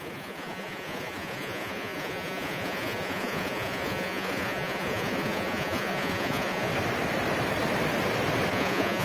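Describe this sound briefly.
Mountain stream rushing over rocks and small drops: a steady rush of water that grows gradually louder.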